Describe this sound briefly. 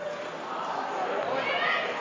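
Basketball game in a gymnasium: the ball bouncing on the hardwood court amid continual shouts and chatter from players and spectators, echoing in the hall.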